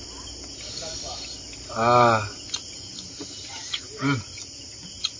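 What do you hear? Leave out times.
People eating balut with several short hummed "mm" sounds of enjoyment and wet mouth smacks and clicks in between. A steady high trill of crickets runs underneath.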